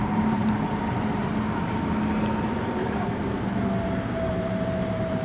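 A car engine idling steadily, with voices mixed in, cutting off abruptly near the end.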